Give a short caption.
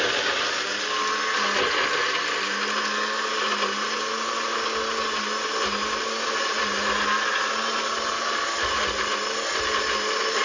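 Compact personal bullet-style blender.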